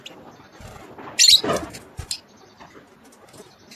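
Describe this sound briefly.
Peach-faced lovebirds giving short, high chirps.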